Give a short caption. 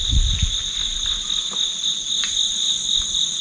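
Steady insect chorus of crickets, a continuous high-pitched trilling drone.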